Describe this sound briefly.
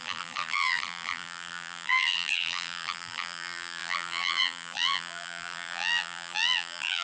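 Common moorhen lure call: quick runs of short, sharp clucking notes.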